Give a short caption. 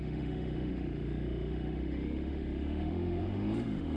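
2017 KTM 500 EXC-F single-cylinder four-stroke dirt bike engine running under way, its engine speed rising and falling over and over with the throttle.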